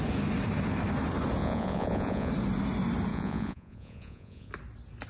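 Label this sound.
ambient noise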